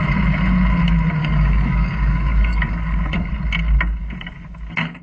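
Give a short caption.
Junior dragster's single-cylinder engine running at low speed, heard from onboard as the car rolls slowly, with scattered clicks and knocks.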